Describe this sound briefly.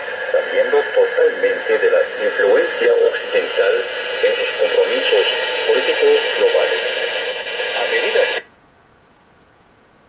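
Shortwave AM broadcast of a man speaking Spanish, received on a home-built shortwave receiver with a sharp IF filter and heard through its loudspeaker, with noise and faint steady tones under the voice.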